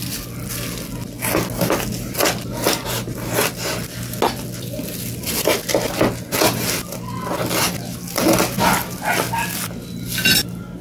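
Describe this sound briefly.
Chef's knife cutting fried pork into strips on a wooden cutting board.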